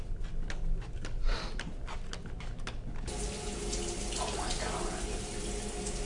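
A run of sharp clicks, about three a second, then a shower running, starting suddenly about three seconds in: a steady hiss of water spraying and splashing in a tiled stall.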